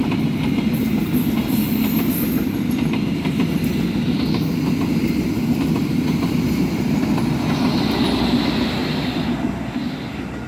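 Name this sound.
train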